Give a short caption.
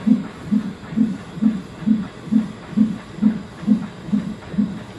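Fetal heart monitor's Doppler speaker playing the unborn baby's heartbeat.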